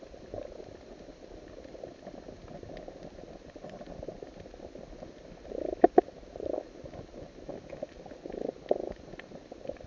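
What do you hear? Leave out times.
Underwater reef ambience through a camera's waterproof housing: a steady low, muffled rumble of water with scattered sharp clicks.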